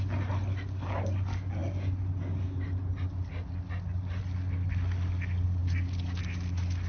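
Dog whining and yelping in short, wavering calls, busiest in the first two seconds, over a steady low hum.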